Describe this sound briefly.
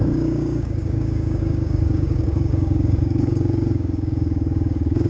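Sport quad ATV engine running under throttle, loud and steady.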